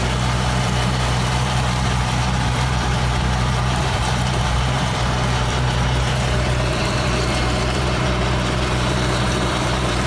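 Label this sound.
engine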